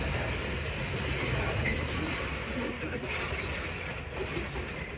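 R68 subway car running at speed, heard from inside the car: a steady low rumble of the wheels on the rails.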